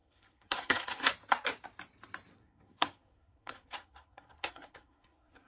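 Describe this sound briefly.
Plastic top cover of an ECHO CS-7310SX chainsaw being set back on and its fasteners turned with a T-shaped combination wrench.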